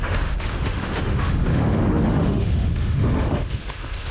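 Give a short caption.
Wind buffeting an action camera's microphone.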